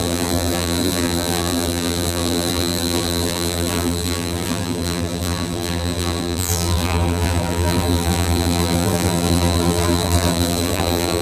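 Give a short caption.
Spiral paper-tube winding machine running steadily, its drive and winding belt giving a continuous mechanical noise with a steady high whine.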